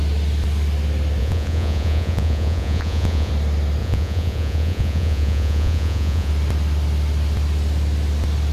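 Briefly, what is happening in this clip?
Glastar light aircraft's piston engine and propeller running steadily in flight, heard from inside the cabin as a loud, unbroken drone with a strong low hum.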